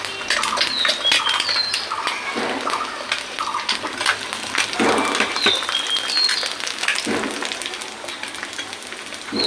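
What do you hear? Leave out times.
Egg frying in ghee in a non-stick pan: steady crackling and spitting with frequent sharp pops.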